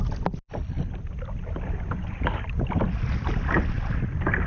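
Wind buffeting the microphone of a bow-mounted camera on a moving kayak, with water slapping and splashing against the hull over choppy water. The sound cuts out for a split second about half a second in.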